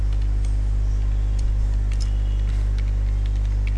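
Computer keyboard typing: a scatter of light, irregular key clicks over a steady low hum.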